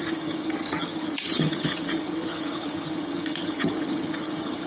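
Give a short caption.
Small DC drive motors of a two-wheeled self-balancing robot humming steadily as they hold it upright.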